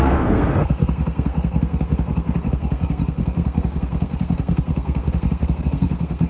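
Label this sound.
motorcycle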